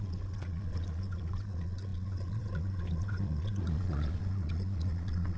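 Water in a turtle tank's filter system trickling and dripping steadily over a constant low hum.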